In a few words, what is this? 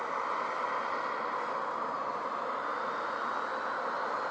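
jet engine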